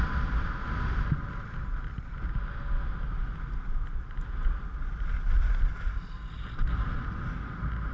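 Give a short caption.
Skis sliding over packed snow with a steady hiss, under a low wind rumble on the microphone.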